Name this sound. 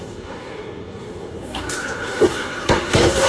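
water tap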